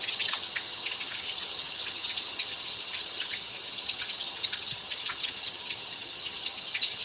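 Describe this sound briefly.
Water from a garden hose spray nozzle hissing and splashing steadily on a gas grill's lid, with drips and patter running off the metal.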